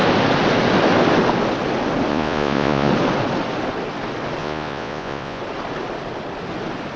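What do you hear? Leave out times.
Ocean surf.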